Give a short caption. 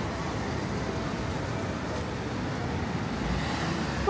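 City street ambience of passing car traffic and passers-by's voices.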